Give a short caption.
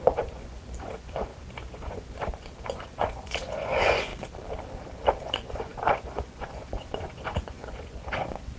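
A person eating spicy stir-fried ramen noodles with cheddar cheese.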